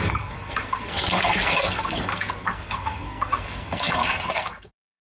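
Water splashing and trickling as hands knead and squeeze wet grated sago pith in a woven basket, washing the starch out into a tub. The sound swells twice and then cuts off abruptly near the end.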